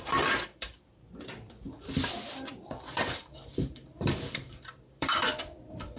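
Metal spoon scraping and clinking against a large metal pan while thick white sauce is spread across its bottom: irregular knocks and scrapes, with one longer scrape about two and a half seconds in.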